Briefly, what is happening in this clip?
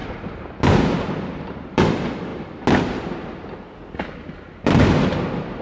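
Aerial fireworks shells bursting: sharp bangs, each trailing off in a long echoing rumble.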